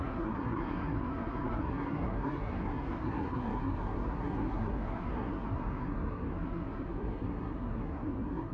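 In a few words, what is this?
ambient noise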